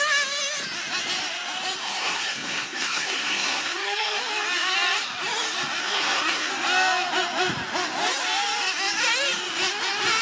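Several nitro RC buggies' small two-stroke glow engines screaming at high revs together, each pitch rising and falling as the cars accelerate and brake through the turns.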